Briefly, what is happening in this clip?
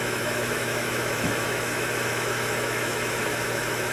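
Steady whir of fan noise with a low electrical hum beneath it, even and unchanging.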